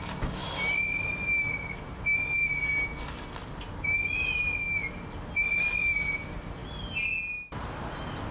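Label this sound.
swing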